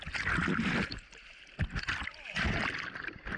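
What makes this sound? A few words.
water splashing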